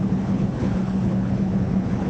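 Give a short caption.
EDRO DynaWash three-pocket end loader washer-extractor running: a steady mechanical rumble under a constant low hum, even in level throughout.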